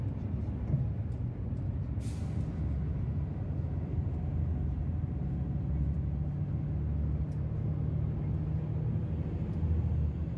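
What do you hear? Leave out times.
Inside the cabin of an articulated rapid-transit bus: a steady low engine and drivetrain drone as the bus runs.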